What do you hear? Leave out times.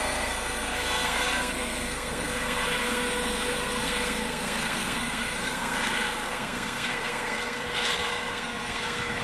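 Twin-turbine Eurocopter EC135 air-ambulance helicopter running at full power, with a high turbine whine over the rotor noise, as it lifts off and flies overhead.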